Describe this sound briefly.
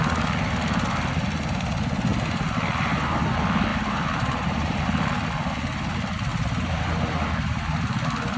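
UH-60 Black Hawk helicopter running on the ground with its main rotor turning: a steady, loud turbine-and-rotor drone with a low throb.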